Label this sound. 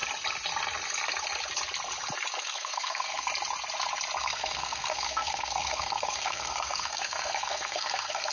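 trickling water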